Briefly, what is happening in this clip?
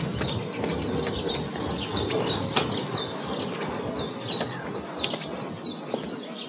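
Several birds chirping and twittering.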